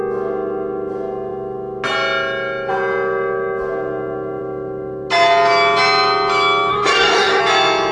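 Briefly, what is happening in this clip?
Bells of the Laura Spelman Rockefeller Memorial Carillon played from its baton keyboard: a quick run of struck notes ringing into one another.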